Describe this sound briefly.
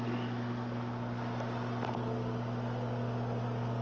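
LG microwave oven running.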